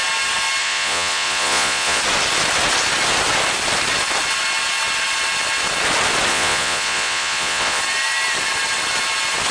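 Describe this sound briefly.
Sped-up dockside ambience from time-lapse recording: a steady, high-pitched whirring hiss with no distinct events.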